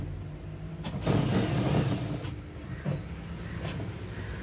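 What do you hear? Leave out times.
Juki industrial sewing machine running in a few short stitching bursts under a steady motor hum, with fabric handled between the runs.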